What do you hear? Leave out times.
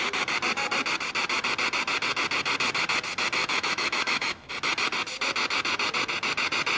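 PSB7 spirit box sweeping rapidly through radio stations, played through a JBL portable speaker.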